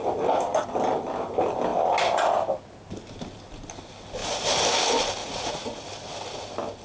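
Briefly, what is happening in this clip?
Plastic marble-run toy pieces knocking and a ball rolling and rattling as a cat paws at the toy.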